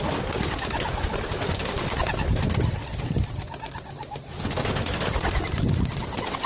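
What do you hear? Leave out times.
A flock of racing pigeons in flight.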